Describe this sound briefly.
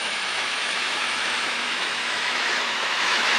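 Electric commuter or express train approaching along the track, its running noise growing steadily louder.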